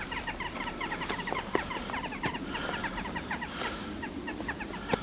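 Birds calling faintly: a dense run of short, quick chirps, with a few brief higher whistles and the odd soft click.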